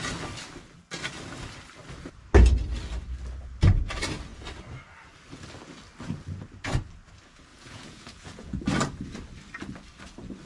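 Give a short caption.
Steel shovel scraping and chopping into a packed floor of dirt and dried cow manure, and clods breaking as they are scooped and dropped.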